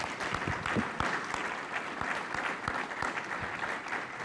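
Audience applauding, with one person's claps close and loud over the rest, about three a second, stopping a little past the middle while the crowd's applause tails off.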